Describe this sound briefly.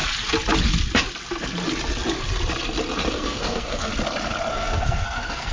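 Water sloshing and splashing in a small pot as it is rinsed out and scrubbed with a spoon, spilling onto gravel.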